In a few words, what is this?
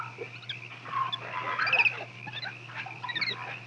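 birds and insects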